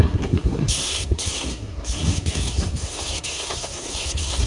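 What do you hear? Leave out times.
Compressed-air spray gun spraying paint.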